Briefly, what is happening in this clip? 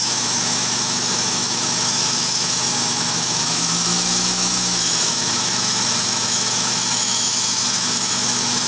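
Belt grinder running steadily, its abrasive belt grinding a small steel knife blade pressed against it.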